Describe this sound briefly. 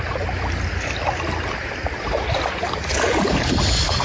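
Moving river water and wind on the microphone: a steady low rumble with faint, scattered splashes and ticks.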